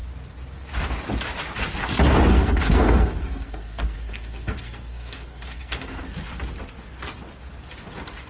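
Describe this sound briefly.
Heavy log rounds being shifted and rolled across the floor of an enclosed horse trailer.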